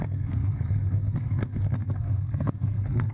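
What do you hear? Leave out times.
Steady, loud low rumble of a bike being ridden fast along a bumpy woodland dirt trail, with frequent short knocks and rattles as it goes over the ground.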